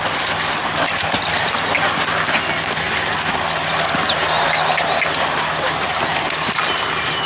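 Hoofbeats of a horse walking on a sand arena, heard as scattered, irregular light clicks over a faint background haze.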